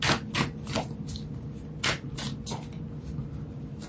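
A deck of tarot cards being shuffled by hand: faint, short swishes of cards sliding against each other, three in the first second and three more around two seconds in.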